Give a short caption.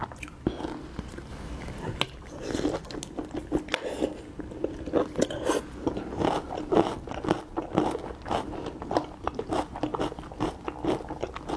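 Close-up eating sounds of raw shrimp in chili sauce: wet chewing and crunching, with the thin shells crackling and tearing as they are peeled by hand, a dense run of small sharp clicks throughout.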